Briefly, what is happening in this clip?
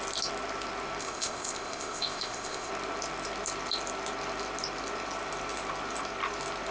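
Flour-coated tofu deep-frying in oil at a low frying temperature (about 160 °C).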